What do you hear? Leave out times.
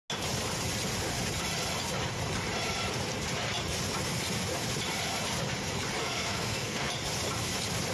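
YH009A fully automatic cable crimping machine running: a steady, dense mechanical clatter from its working mechanisms.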